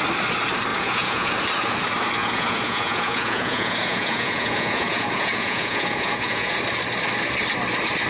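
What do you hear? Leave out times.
Tractor-mounted stone crusher at work, its rotor driven by the tractor's power take-off and grinding stones into the soil while the tractor engine runs under load: a loud, steady mechanical noise.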